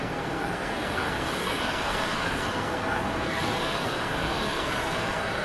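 Jet engines of a Boeing 767-300ER airliner running as it moves along the runway: a steady rushing noise with a thin, faint whine in it.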